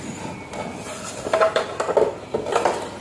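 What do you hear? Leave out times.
Plastic bezel and casing of a Samsung LCD monitor being pried apart and handled: irregular sharp plastic clicks, snaps and knocks.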